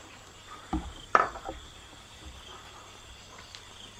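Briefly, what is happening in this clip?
Insects chirring steadily in a high, even drone, over a faint low hum. Scattered clicks and knocks sound through it.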